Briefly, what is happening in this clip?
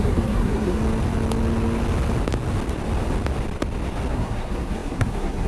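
Kawasaki Z900's inline-four engine running at a steady cruise.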